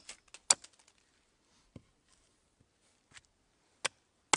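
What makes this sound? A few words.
axe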